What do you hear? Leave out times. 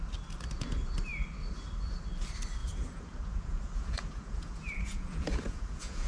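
Small fixed-blade knife whittling a green wooden stick, making irregular short scrapes and clicks.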